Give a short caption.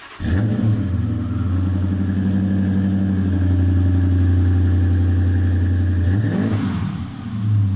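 2009 Dodge Challenger R/T's 5.7-litre Hemi V8 running through its exhaust, idling steadily and revved in short blips several times.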